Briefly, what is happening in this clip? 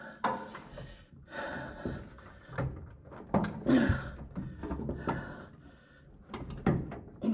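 Irregular knocks, thunks and scraping creaks as a car's heater box assembly is pushed and worked into place under the dash, several creaks falling in pitch.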